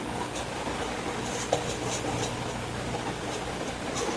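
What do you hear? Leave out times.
Merkur 34C double-edge safety razor scraping through lather and stubble in faint, short scratchy strokes.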